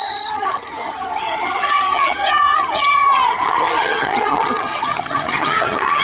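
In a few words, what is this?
whistle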